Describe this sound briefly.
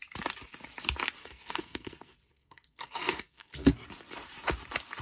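Paper bubble mailer being handled and torn open, with irregular crinkling and tearing.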